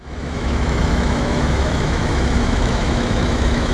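A Claas self-propelled forage harvester running steadily while chopping maize, with a dump truck moving alongside: a steady mechanical drone with a constant low hum, fading in just after the start.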